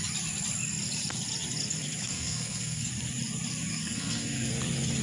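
Insects trilling steadily at a high pitch, with a single sharp click about a second in.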